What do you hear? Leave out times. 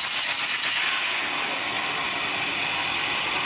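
Homemade band sawmill's blade cutting lengthwise through a very old coconut log: a steady, high-pitched sawing hiss.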